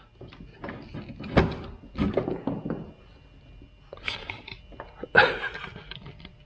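Scattered clicks and knocks of gear being handled, with a few sharper knocks spread unevenly through.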